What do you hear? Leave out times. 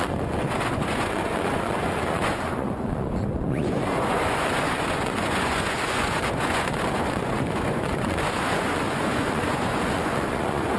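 Steady rush of airflow over the onboard camera's microphone on an RC model aircraft in flight, with no clear motor tone.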